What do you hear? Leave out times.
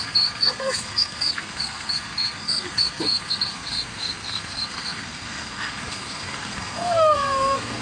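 Ducklings peeping.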